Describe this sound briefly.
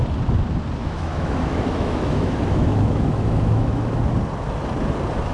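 Road traffic: motor vehicle engines running with tyre and road noise, a steady low rumble that rises and eases gently.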